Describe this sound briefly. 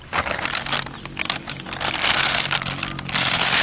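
Clear plastic bag crinkling irregularly as it is handled and held up, with live eels moving inside it.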